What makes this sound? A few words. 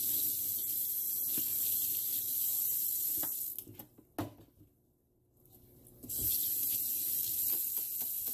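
running tap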